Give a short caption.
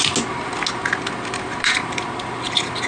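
Small flathead screwdriver prying apart the snap-together plastic case of a USB wall charger: scattered light clicks and scrapes of plastic.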